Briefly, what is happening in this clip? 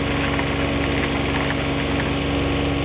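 2006 Bobcat 323J mini excavator's diesel engine running steadily.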